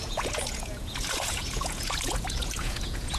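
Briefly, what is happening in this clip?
Water splashing and dripping in irregular bursts, over a low steady rumble.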